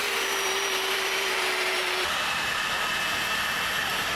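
Chainsaw cutting into a block of ice: the motor revs up and then holds a steady high note over a hiss of shaved ice. About two seconds in, the motor note drops out and a steady hiss carries on.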